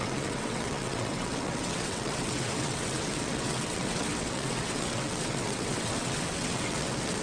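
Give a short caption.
John Deere 9500 combine at full throttle harvesting corn: a loud, steady mechanical noise from the engine and the corn head pulling in stalks.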